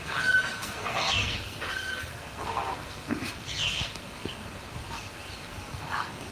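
Birds calling on and off: short, sharp calls, several sweeping quickly downward, most of them in the first half and fainter after.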